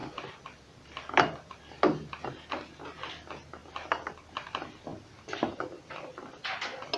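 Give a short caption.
Irregular light clicks and knocks of metal parts being handled as a nut is turned off a submersible pump's pipe fitting by hand, with a few louder knocks among them.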